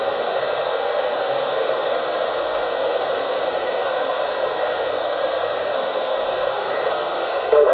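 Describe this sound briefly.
Steady thin, muffled hiss like radio or phone-line static.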